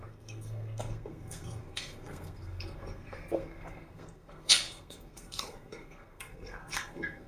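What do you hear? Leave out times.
Wet eating sounds: fingers squelching rice into curry gravy, and open-mouthed chewing and lip-smacking of rice and chicken feet. There is a string of short wet clicks.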